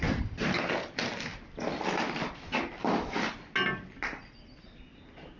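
Irregular knocks and clinks, several a second, that thin out and stop about three and a half seconds in.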